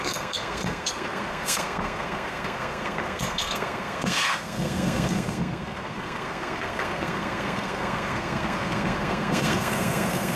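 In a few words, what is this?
gas torch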